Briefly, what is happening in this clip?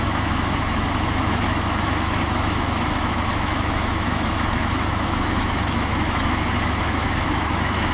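Diesel engine of a shunting locomotive idling, a steady low hum that does not change.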